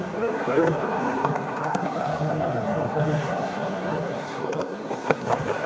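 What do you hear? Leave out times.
Car driving in slow city traffic, heard from inside the car: engine and road noise whose pitch rises and falls as it speeds up and slows down.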